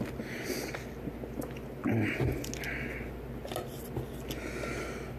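A man drinking soda from a plastic bottle, with sipping, swallowing and breathing through the nose. A short throaty sound comes about two seconds in, and a light click a little before four seconds in.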